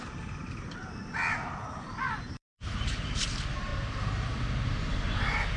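Crows cawing: two short caws about one and two seconds in, and two more near the end, over a steady low rumble. The sound cuts out briefly about two and a half seconds in.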